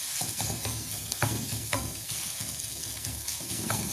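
Beef mince sizzling as it fries in a pan on a gas burner, stirred with a spatula that scrapes and knocks against the pan about once or twice a second.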